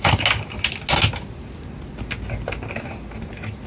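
Hard toy parts clicking and knocking together as a small part is handled and fitted onto a toy base by hand: a few light clicks, a sharper click about a second in, then scattered faint ticks.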